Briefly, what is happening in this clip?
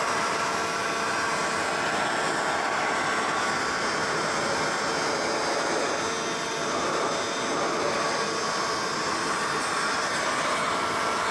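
An electric heat gun, a SKIL, running steadily, its fan motor whining with several steady tones.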